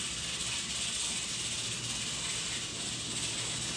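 Steady high hiss with a faint low hum underneath, unchanging throughout.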